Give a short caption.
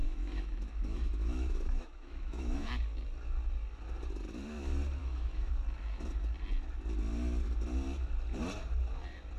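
Dirt bike engine revving up and down continually while riding a bumpy singletrack, with clattering knocks from the bike over the rough trail and heavy wind rumble on the microphone.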